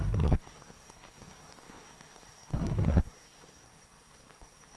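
Optical soundtrack noise from blank film leader: a loud burst of low buzz and crackle right at the start and another about three seconds in, each about half a second long, over faint hiss with a thin steady high whine.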